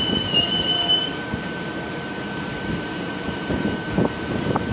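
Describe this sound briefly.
Indian Railways ICF passenger coaches rolling slowly on the adjacent track.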